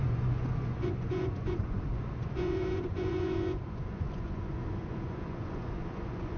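Cabin noise of a Toyota Corolla AE101 at highway speed, its engine note easing as the car slows from about 130 to 100 km/h. A car horn sounds about a second in as a few short toots, then as two longer honks.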